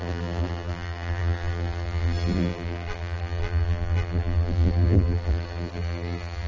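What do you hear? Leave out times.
Diesel locomotives of a BNSF local running as they move slowly while switching, under heavy wind buffeting on the microphone that comes in gusts. A faint steady high whine is also heard.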